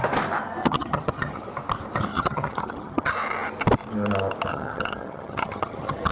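Irregular scraping, clicking and clattering of drain-cleaning gear being handled and dragged on a wet tiled floor.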